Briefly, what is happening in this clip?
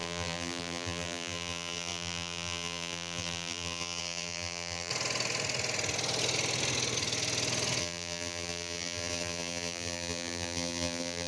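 Small engine running steadily at idle, a low even hum.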